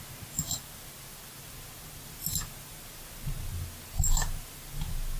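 A computer mouse button clicking faintly a handful of times, some in quick pairs.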